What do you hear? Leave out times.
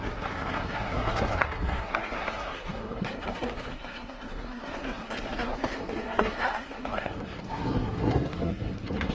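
Mountain bike descending a rough dirt and rock trail, picked up by a chin-mounted GoPro: a continuous rumble and rattle of tyres and bike over the ground.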